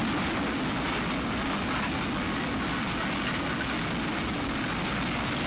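Narrow-gauge passenger train of open-sided cars rolling past on the track: a steady noise of wheels on rails with faint clicks here and there.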